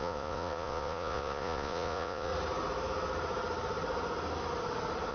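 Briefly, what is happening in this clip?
A machine running steadily: a continuous, even drone with a held mid-pitched tone.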